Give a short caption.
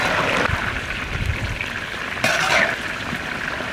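Whole long eggplants deep-frying in a wok of hot oil.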